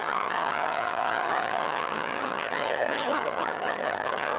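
A group of people laughing at once, a steady mix of chuckles and giggles from several voices.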